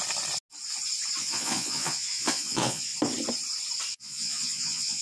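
Steady high-pitched insect chirring in the background, with two sharp knocks about half a second apart near the middle.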